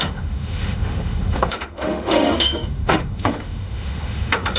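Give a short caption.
Metal wrenches clinking and scraping on the fuel line nuts and filter as the lines on a new fuel filter are tightened: irregular sharp clicks and clanks over a steady low hum.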